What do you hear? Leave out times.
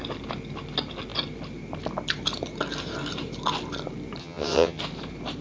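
Close-up mouth sounds of a person eating Quảng noodles and soft tofu.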